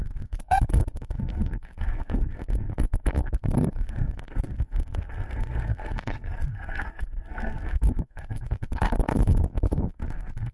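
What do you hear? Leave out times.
Seawater sloshing and gurgling around a camera at and below the surface, muffled and close, with frequent knocks and rubbing on the camera body.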